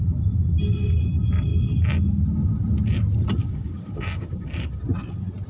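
A car driving slowly through town traffic, heard from inside the cabin: a steady low rumble of engine and road noise. A short high tone sounds about half a second in, and several short sharp sounds come in the second half.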